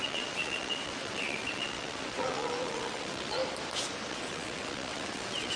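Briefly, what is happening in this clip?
Dogs giving short barks, about six in all and mostly in quick pairs, over a steady outdoor hiss.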